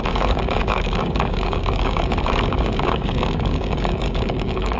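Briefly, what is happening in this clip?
Steady rumble of a bicycle riding over a rough, broken road surface, picked up by a bike-mounted camera with many small knocks and rattles, while cars pass.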